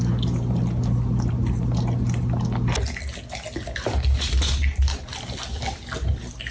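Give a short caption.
A dog chewing and licking at a rubber Kong toy stuffed with frozen pumpkin and yogurt.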